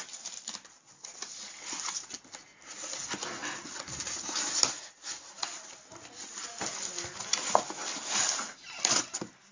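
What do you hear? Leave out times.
Cardboard shipping box being opened by hand: irregular crinkling, scraping and tearing of cardboard and packaging in short spells.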